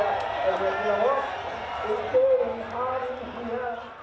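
A man talking, his words indistinct.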